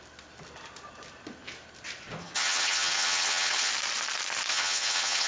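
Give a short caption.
Battered jeon (Korean pan-fried fish, zucchini and beef slices) sizzling in oil in a frying pan, in three stretches broken by quieter gaps. The gaps hold a few sharp clinks and knocks.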